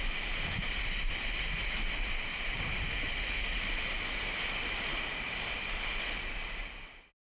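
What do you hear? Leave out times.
Whitewater rushing steadily around an inflatable raft running a high-water rapid.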